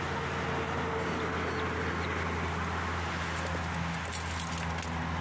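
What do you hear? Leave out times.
Inside a parked car.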